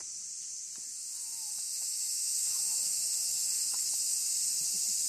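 A dense, high-pitched insect chorus, a continuous hissing drone that swells louder about two seconds in and then holds steady.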